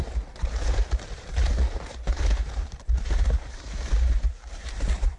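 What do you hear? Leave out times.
Wind buffeting the microphone on open snow.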